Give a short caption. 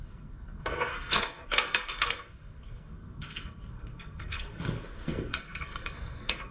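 Hand assembly on a steel locomotive frame: metal parts and bolts clinking and knocking as horn guides are fitted, with stretches of a socket ratchet clicking rapidly as the bolts are run in and tightened.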